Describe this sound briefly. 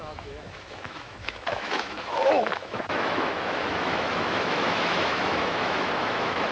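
Sea surf breaking on a rocky shore.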